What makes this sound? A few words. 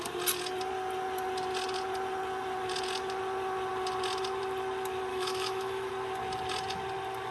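motor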